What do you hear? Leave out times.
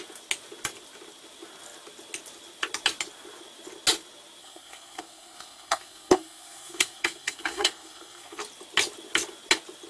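Metal spoons clinking, tapping and scraping against a stainless steel mixing bowl as cornstarch is spooned onto chicken pieces and mixed in. The clinks are sharp and irregular, a few of them loud, over a steady background hum.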